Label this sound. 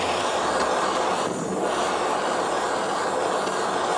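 blower motor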